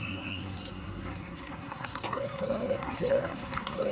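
Birds chirping outdoors, with a short rising trill at the start; from about halfway a bird gives four low hooting notes in a row. Quick ticks and pops run under the calls over the same stretch.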